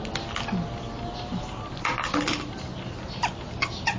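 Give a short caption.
A string of short, sharp clicks and taps of small hard plastic things being handled by a baby monkey: an orange plastic spoon and a small green plastic lid.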